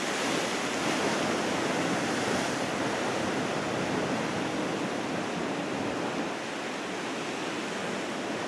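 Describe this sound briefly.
Heavy typhoon swell breaking and washing over a rocky shore.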